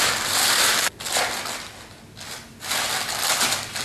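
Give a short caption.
Packing paper crinkling and rustling as it is handled and pressed into a cardboard mailer box.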